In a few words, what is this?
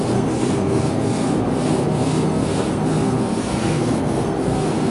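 whiteboard eraser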